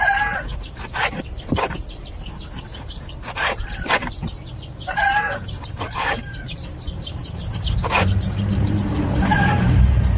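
Kitchen knife cutting thin strips of slightly frozen pork belly on a wooden cutting board, a sharp tap of the blade on the board about once a second. A bird calls a few times in the background, and a low rumble rises near the end.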